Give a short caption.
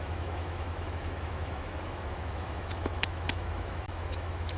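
Steady, high-pitched chorus of insects over a constant low hum.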